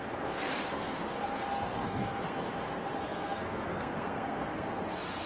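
Steady outdoor background noise with a faint steady hum, and brief rubbing or rustling sounds about half a second in and again near the end.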